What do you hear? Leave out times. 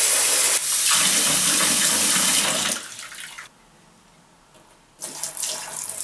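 Tap water running into a plastic basin of soapy water in which a demagnetizer's plastic housing is being washed.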